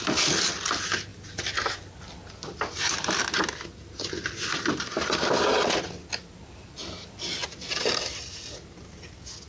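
Card-stock paper rustling and crinkling as a pop-up card is opened and folded shut by hand, the cut paper ship and waves flexing as they rise and fold flat. The sound comes as irregular soft rustles and small clicks, fading toward the end.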